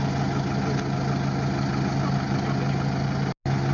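GAZ-63 truck's engine idling steadily in the mud, with a momentary cut-out about three and a half seconds in.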